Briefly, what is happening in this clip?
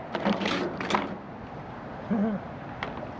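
Sharp clicks and clatter of a small metal pen-style fishing rod being handled and worked apart.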